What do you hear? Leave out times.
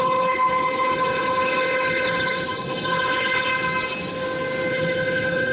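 High-speed milling spindle of a CNC foam cutting machine, running with a steady high-pitched whine while its cutter mills EPE foam.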